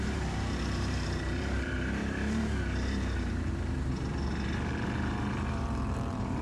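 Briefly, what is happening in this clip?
ATV engine running under way at a fairly steady pace.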